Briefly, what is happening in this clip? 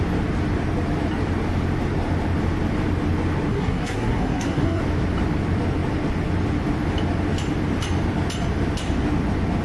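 Steady, loud drone of a ship's engine-room machinery with a low hum, and short metallic clicks in small clusters as a spanner works the nuts on a pump strainer cover.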